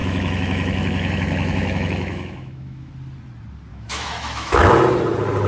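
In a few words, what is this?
car engine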